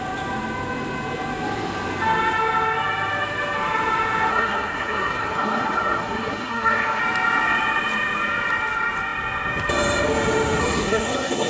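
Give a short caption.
Two-tone emergency horns of German fire service vehicles, alternating a high and a low note, with several horns overlapping at times over traffic and engine noise.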